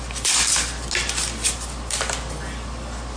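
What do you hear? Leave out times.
Small foil wipe packet being torn open and the wipe pulled out: a handful of short crinkles and rustles.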